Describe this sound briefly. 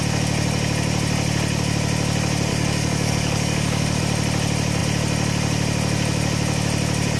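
Kubota BX25D's three-cylinder diesel engine running steadily, with no change in speed.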